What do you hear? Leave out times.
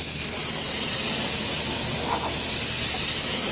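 Gravity-feed paint spray gun hissing steadily with compressed air as it sprays clear coat onto a painted plastic bumper. The hiss swells and eases a little as the gun is triggered and swept.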